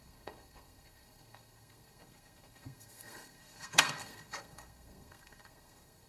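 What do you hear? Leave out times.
Workbench handling: a few faint taps and rustles.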